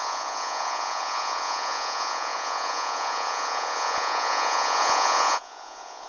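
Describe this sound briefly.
Loud steady rushing hiss that swells and fades slowly.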